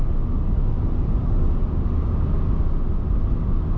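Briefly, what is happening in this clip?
Car cruising at a steady speed, heard from inside the cabin: a constant low rumble of road and engine noise that holds level throughout.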